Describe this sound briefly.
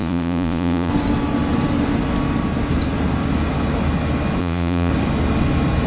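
Alexander Dennis Enviro 300 single-deck bus heard from inside while driving: a steady low engine drone with a constant vacuum-cleaner-like whine, the 'hoovering' sound, on top.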